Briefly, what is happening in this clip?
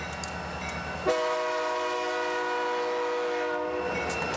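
Locomotive air horn sounding a chord of several tones in the grade-crossing pattern, long, long, short, long, as a freight train approaches. After the last blast, the locomotive passes close by with engine rumble and wheels clattering over rail joints.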